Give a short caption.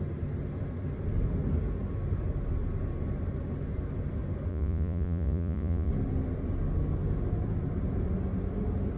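Running sound of a Hino Blue Ribbon City Hybrid city bus heard from inside the cabin: a steady low rumble of drivetrain and road noise.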